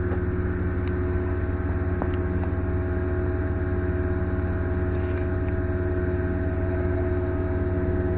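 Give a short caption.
Steady outdoor background of a constant high hiss over a low steady hum.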